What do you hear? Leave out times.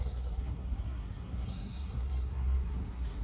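Park birds calling: many short chirps and squawks at irregular intervals, over a steady low rumble.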